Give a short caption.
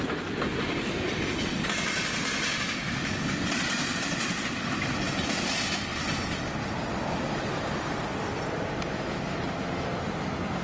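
Norfolk Southern freight train's boxcars rolling past at close range: a steady rumble and clatter of steel wheels over the rails.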